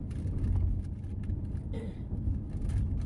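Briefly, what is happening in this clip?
A car being driven, its road and engine noise a steady low rumble heard from inside the cabin.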